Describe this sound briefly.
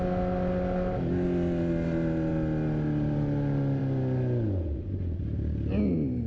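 Straight-piped sport bike engine held at steady high revs.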